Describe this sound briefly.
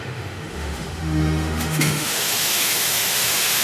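Hand-held gas torch blasting over a cow's head to singe off the hair, a loud steady rushing hiss with a low hum that swells and fades.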